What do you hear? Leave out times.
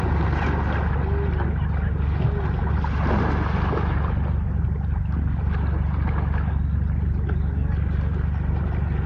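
Pond water splashing and sloshing as Asian elephants bathe and roll in it, coming in repeated surges with a few sharp slaps, over a steady low rumble.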